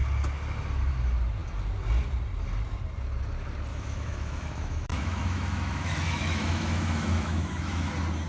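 Cat 3116 inline-six turbo diesel of a 1998 Blue Bird GMC school bus running with a steady low drone: first from inside the cab while driving, then, after a sudden break about four and a half seconds in, from outside as the bus pulls away. A hiss lasting about two seconds comes in just after the break.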